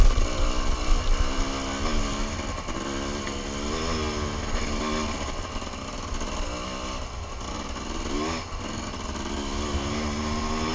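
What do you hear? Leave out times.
Enduro motorcycle engine heard from on the bike, revving up and down repeatedly as it is ridden hard along a dirt trail. Heavy thumps come from the bike hitting bumps, several of them.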